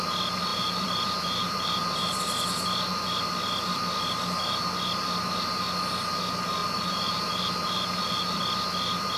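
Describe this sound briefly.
Insects chirping in a fast, even pulse over a constant high tone and a low hum.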